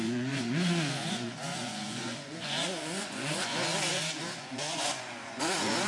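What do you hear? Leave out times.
Motocross dirt bike engine revving up and falling back again and again as it rides the track.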